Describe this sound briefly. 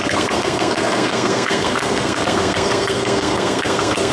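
A dog eating dog food from a glass bowl: chewing and smacking.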